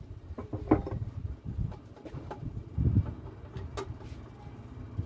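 Metal clinks and knocks of hand tools and parts against a small gasoline engine and wooden workbench, with a sharp clack near the end, over a low uneven rumble.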